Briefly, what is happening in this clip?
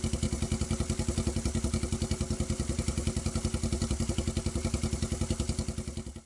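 Honda 350 parallel-twin motorcycle engine with a two-into-one exhaust running under way.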